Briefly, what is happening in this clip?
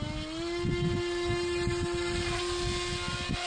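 Radio-controlled foam model airplane's motor and propeller.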